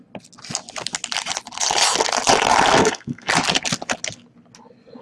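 Plastic wrapper of an Upper Deck hockey card pack crinkling and tearing as it is ripped open by hand, loudest in the middle, then dying down to a few small clicks near the end.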